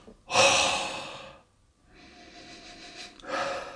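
A man breathing and sniffing at a whisky tasting glass while nosing the spirit. A loud breath starts suddenly about half a second in and fades over a second. It is followed by a slow, gradually building inhale through the nose and a shorter, louder breath near the end.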